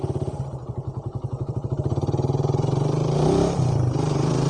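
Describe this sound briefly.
Motorcycle engine starting and riding off. First come a few small clicks and two short bursts.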